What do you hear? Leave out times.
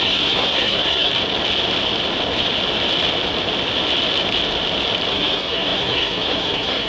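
Heavy rain pelting a car, heard from inside the cabin, over the steady noise of the car driving on a flooded road.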